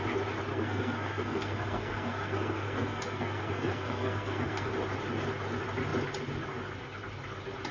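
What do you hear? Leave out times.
Huwa Deluxe 65 washing machine in its wash phase: the Hanning wash motor hums as it turns the drum, and wet laundry and water slosh inside.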